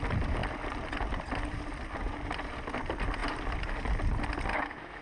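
Mountain bike clattering and rattling over loose rock on a descending singletrack, with many sharp knocks, and wind rumbling on the microphone.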